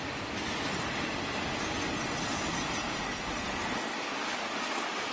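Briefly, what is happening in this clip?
Freight train passing close by, led by a diesel locomotive.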